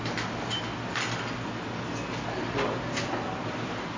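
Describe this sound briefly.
Metal utensils clinking and knocking against a stainless-steel hot pot as a mesh strainer ladle scoops beef from the broth, over a steady low background hum.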